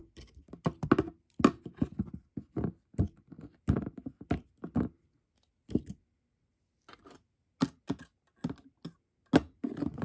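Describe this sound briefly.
Handmade moth figures knocked, pressed and rubbed against each other by hand: irregular bursts of tapping, knocking and scraping, broken by a few short pauses.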